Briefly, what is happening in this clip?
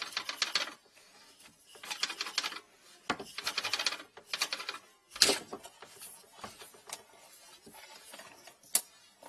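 Drain inspection camera's push cable being fed off its reel into a 40 mm sink drain pipe, in spurts: bursts of fast clicking and rattling, with a few sharp single clicks in between.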